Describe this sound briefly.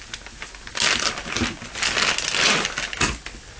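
Clear plastic zip bag crinkling in irregular bursts as the hand speaker-microphone is taken out of it.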